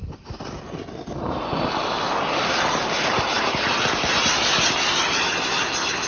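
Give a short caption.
A ground fountain firework ('Open Sesame') burning.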